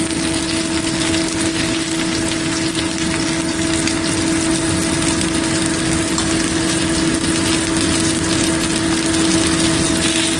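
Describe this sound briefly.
Beef and bell-pepper kebabs sizzling steadily on a hot, oiled ridged grill plate, a continuous crackling fry. A steady low hum runs underneath.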